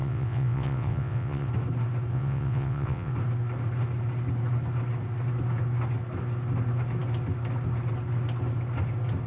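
Enxuta Master 3 front-loading washing machine washing a load of bed linen and towels: the motor turns the drum with a steady low hum, with irregular light clicks and knocks as the load tumbles.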